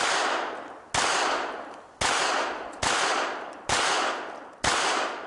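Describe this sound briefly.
Small Beretta Model 21A pocket pistol fired rapidly.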